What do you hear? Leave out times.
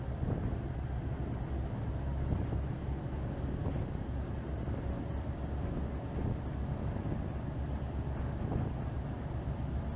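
Chao Phraya express river boat underway: its engine runs with a steady low drone while the hull and wake wash and churn the river water.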